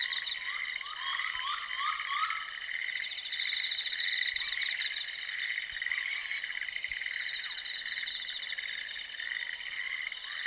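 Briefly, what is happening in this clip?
Night chorus of frogs and insects: dense, steady pulsing trills.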